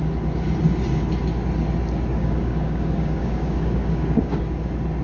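A steady low background hum, with one short knock about four seconds in.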